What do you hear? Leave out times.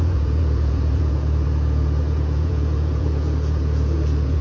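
Toyota Glanza EP91 engine idling steadily.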